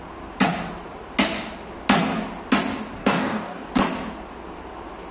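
Six sharp knocks on the laminated-board top panel of a flat-pack cabinet as it is struck down into place, coming at uneven intervals of well under a second, each ringing briefly.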